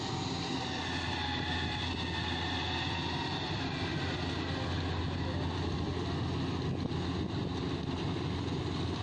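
Rice combine harvester running steadily: a constant loud engine and machinery noise over a deep hum.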